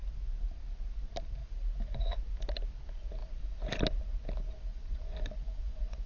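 Underwater sound heard through a submerged camera in a river: a steady low rumble of the current with a faint hum and scattered sharp clicks and ticks, the loudest cluster about three and a half seconds in.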